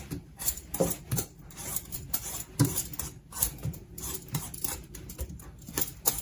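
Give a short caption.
Rapid, short scraping strokes of a firm raw mango being peeled by hand, strips of skin dropping into a stainless steel sink.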